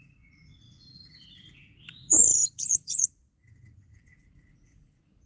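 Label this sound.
parrot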